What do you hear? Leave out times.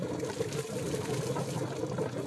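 Inboard towboat engine idling while it warms up on the trailer, its wet exhaust burbling out of the twin transom outlets as cooling water gushes and splashes onto the pavement.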